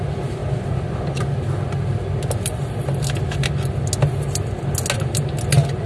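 Small sharp clicks and taps of a precision screwdriver and small metal parts on a phone's opened frame as screws are driven in, scattered and coming more often in the second half, over a steady low hum.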